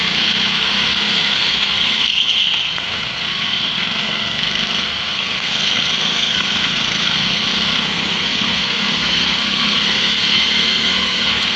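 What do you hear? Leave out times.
Go-kart engine running continuously, heard from on board while lapping the track.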